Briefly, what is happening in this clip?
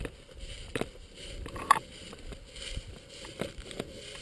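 Muffled handling noise from a camera held by a lioness: her fur rubbing over the microphone in low rumbling surges, with a few sharp clicks and knocks on the camera body.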